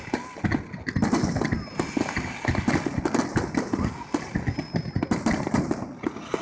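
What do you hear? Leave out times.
Large aerial fireworks display: many shells bursting in quick succession, a dense, loud barrage of bangs and crackle.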